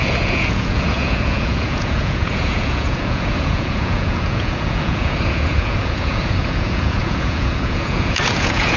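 Steady low rumble of wind on the microphone over open water, with a faint whir coming and going and one sharp click near the end.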